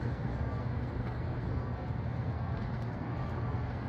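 Steady wind blowing, an even noise with a low rumble underneath.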